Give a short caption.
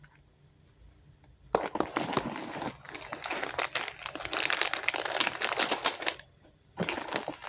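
Plastic snack and candy wrappers crinkling and rustling as hands handle and unpack them, in irregular bursts with a couple of short pauses.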